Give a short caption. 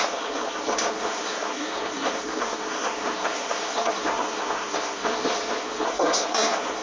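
Hoover DYN 8144 D front-loading washing machine tumbling wet laundry during its Cotton 60 °C wash, with irregular knocks and clatter from the drum over a steady motor hum.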